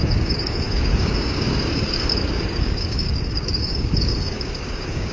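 Wind rumbling on the microphone over small waves breaking on a sandy beach, with a steady high-pitched insect trill of crickets running underneath.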